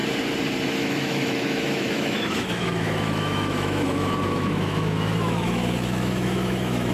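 Tractor diesel engine running steadily, heard close up. About two and a half seconds in, after a brief click, its even low hum comes to the fore.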